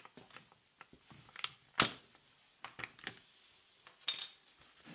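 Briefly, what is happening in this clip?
Plastic housing of a Makita cordless drill being handled and worked loose on a wooden workbench.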